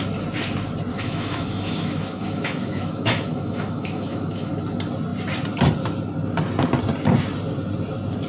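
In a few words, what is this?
kitchenware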